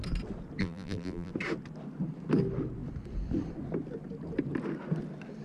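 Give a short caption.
Irregular clicks and knocks of handling aboard a small fishing boat, over the boat's steady background.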